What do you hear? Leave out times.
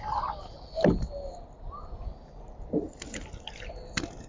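Kayak paddle strokes.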